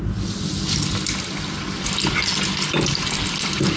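A battered strip of game-bird meat frying in a pan of oil at about 300°F: a quiet crackling sizzle that starts about half a second in. Two light knocks come near the end.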